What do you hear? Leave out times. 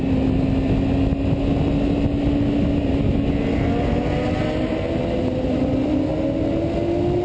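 Onboard sound of a Yamaha R6 sportbike's inline-four engine under way, with wind rushing past.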